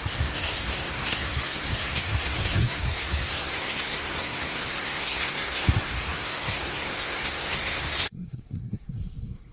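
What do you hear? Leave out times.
Heavy rain pouring down, a dense continuous hiss of water falling on roofs, ground and foliage.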